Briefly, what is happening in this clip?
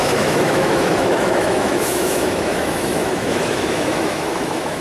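CSX freight train led by an EMD SD70MAC diesel locomotive with a GE ES44DC trailing, coming around a curve with its wheels squealing in several steady high tones. It grows louder as the locomotives pass, with engine and rail noise.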